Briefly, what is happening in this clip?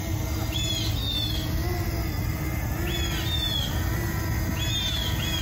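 A songbird calling in short, clear, down-slurred chirps, in three bursts of two or three notes each, over a steady low outdoor rumble and a faint steady hum.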